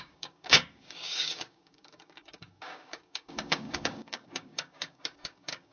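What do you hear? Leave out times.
Small magnetic balls clicking and snapping together as rows of them are set into a flat sheet, in irregular runs of sharp metallic clicks.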